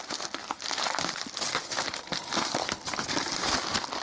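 Plastic packaging crinkling and rustling as hands handle a bubble-lined padded mailer and plastic bags of components, in a dense run of irregular crackles.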